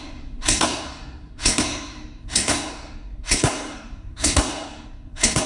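Cyma CM.121 airsoft electric pistol firing single shots in semi-automatic mode, a steady rhythm of about one shot a second, seven in all. Each shot is a quick double crack followed by a short fading echo.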